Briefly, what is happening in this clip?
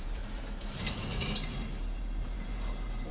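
Ram 1500 Classic pickup's chrome rear bumper scraping and grinding on sandstone slickrock as the truck creeps down a steep ledge.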